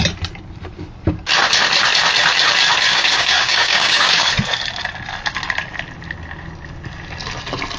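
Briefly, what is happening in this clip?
Cocktail being mixed in a stainless steel shaker. Scattered clinks and knocks of bottles and the metal tin come first.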